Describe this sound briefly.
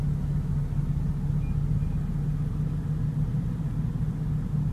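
Low, steady hum of a BMW 435i's turbocharged 3.0-litre inline-six idling, heard from inside the cabin.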